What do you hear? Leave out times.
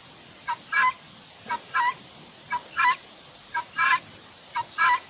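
Helmeted guineafowl calling.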